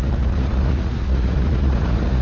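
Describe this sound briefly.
Heavy wind rush and low rumble on the microphone of a camera mounted on an electric motorcycle riding along a street.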